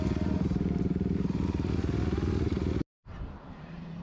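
Dirt bike engine running hard at close range while riding a motocross track, a dense pulsing engine sound. It cuts off abruptly about three seconds in, leaving a much quieter background with a faint, steady engine drone.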